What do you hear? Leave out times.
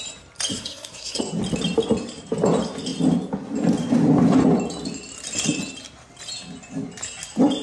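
Border collie puppies growling and scuffling as they play tug of war with a soft chew toy, the toy's bell tinkling lightly throughout.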